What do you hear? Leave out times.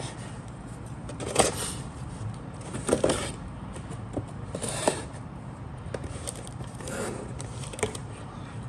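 A cardboard model-kit box being handled: a handful of short cardboard scrapes and rustles, spread out and separate, over a low steady hum.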